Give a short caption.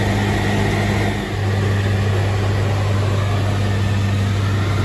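Jabiru J160 light aircraft's four-cylinder Jabiru 2200 engine and propeller droning in cruise, heard inside the cockpit as a steady low hum with airflow noise.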